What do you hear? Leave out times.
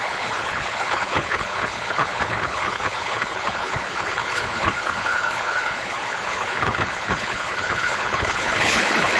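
Train running noise heard from an open coach doorway, with wheels knocking over rail joints.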